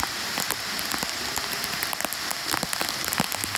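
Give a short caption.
Steady rain falling on a flooded road and puddled water, with many separate drops ticking and splashing close by.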